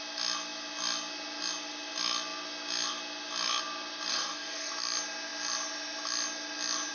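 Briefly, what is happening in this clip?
Cutter grinder's motor spinning up.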